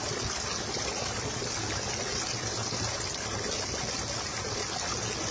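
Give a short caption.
Water falling and splashing into a pool.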